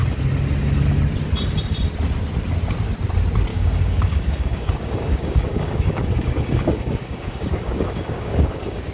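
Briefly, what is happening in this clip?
Wind rumbling on the microphone and street traffic noise, heard from an open horse-drawn carriage as it moves.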